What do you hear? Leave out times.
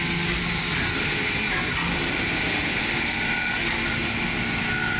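130-ton hydraulic scrap metal baler running: the motor and hydraulic pump give a steady hum and whine while the rams press light scrap in the chamber, with a few sharp clicks.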